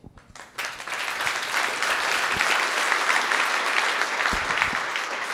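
Audience applauding: a dense patter of many people clapping that swells about a second in, holds steady, and begins to die away near the end.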